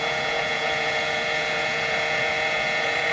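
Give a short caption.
Power saw's small engine held at full throttle, its pitch high and steady.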